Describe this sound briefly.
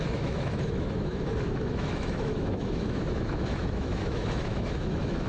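Lightning Rod wooden roller coaster train running fast along its track: steady, loud track noise mixed with wind rushing over the on-ride microphone.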